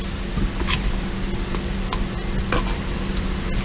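A few light clicks and taps from an aluminium soda can and plastic cups being handled on a table, the sharpest near the end as the can is tipped to pour, over a steady low room hum.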